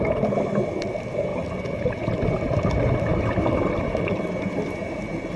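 Underwater sound picked up through a camera housing: a steady bubbling, gurgling rush with scattered sharp clicks and a faint steady high whine.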